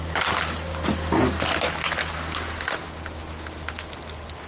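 A run of light clicks and crunches over about three seconds, then a quieter stretch with only a faint low hum.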